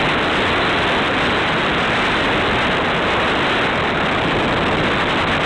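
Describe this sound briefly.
Loud, steady rush of air over the onboard camera's microphone on a radio-controlled Super Cub model plane in flight. No motor or propeller tone stands out from the rush.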